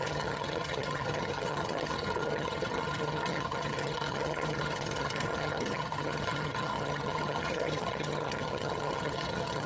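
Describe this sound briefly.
Homopolar motor running: a wire coil spinning around a battery standing on a neodymium magnet, giving a faint, steady rattle and scrape as the wire rubs on its contacts.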